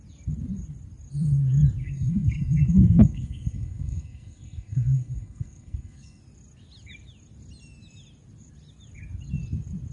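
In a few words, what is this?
birds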